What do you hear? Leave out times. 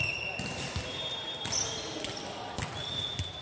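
Indoor volleyball play on a hardwood gym court: many short, high-pitched squeaks of sneakers on the floor, sharp slaps of the ball being hit and bouncing, and players' voices calling out.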